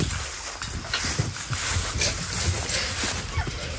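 Red foxes at play, making short calls amid scuffling and low thumps, the loudest thump right at the start.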